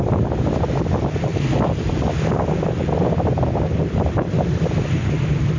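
Strong wind buffeting the microphone over choppy water, with a low steady drone underneath from a pilot launch's engines running at speed.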